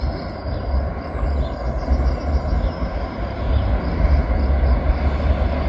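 Crickets chirping in the grass in short high-pitched spells, over a faint low rumble of a distant train that grows louder toward the end as it approaches.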